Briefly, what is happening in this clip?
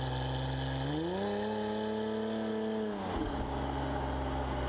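Exhaust of a Porsche Gemballa Avalanche GTR 650 EVO R's twin-turbo flat-six on the move.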